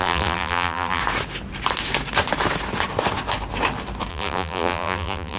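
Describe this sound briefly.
Gift wrapping paper being torn and crinkled by hand in short, irregular rips and rustles.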